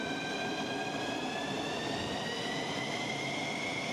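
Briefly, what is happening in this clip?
F-16 jet engine noise: a steady rumbling roar.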